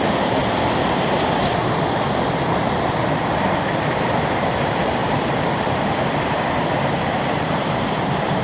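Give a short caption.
Stream water rushing over rocks in a small cascade, a steady rush.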